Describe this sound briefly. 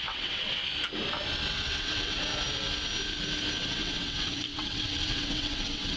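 Handheld electric fish scaler running, its spinning head scraping the scales off a fish with a steady, high rasping whirr, broken by a few sharp clicks.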